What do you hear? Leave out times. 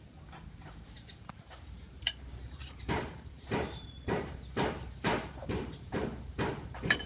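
Food-preparation knocking.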